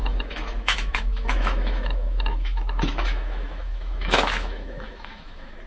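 Irregular sharp clicks and clatters of metal safety deposit box drawers and debris underfoot, with one louder clatter about four seconds in.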